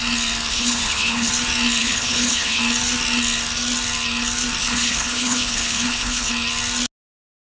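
Small plastic-geared DC motor of a Lego Technic biped robot whining steadily as it drives the leg mechanism, the sound swelling about twice a second with the walking cycle. It cuts off suddenly near the end.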